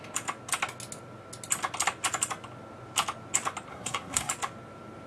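Computer keyboard being typed in short irregular runs of clicks, with brief pauses between runs.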